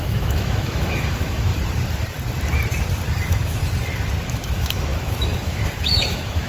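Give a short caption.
Outdoor ambience: a steady low rumble with a few short, high chirps or squeaks scattered through.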